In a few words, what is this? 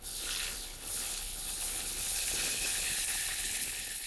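pouring sprinkles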